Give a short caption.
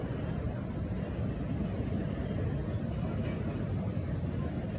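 Distant jet airliner, an Airbus A321neo on CFM LEAP-1A engines, heard as a steady low rumble while it slows on the runway after landing.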